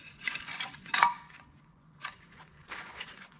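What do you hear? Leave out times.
Irregular clinks and knocks of camp gear being handled, a few of them with a brief metallic ring.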